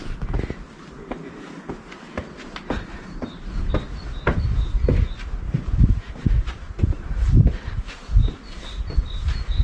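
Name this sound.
footsteps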